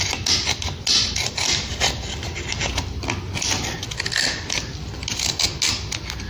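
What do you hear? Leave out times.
Metal tip of a hand tool scraping and clicking irregularly against the corroded cylinder walls of an Alfa Romeo GTV engine block. The scraping is over rust and deposits left by water that got into the frozen engine.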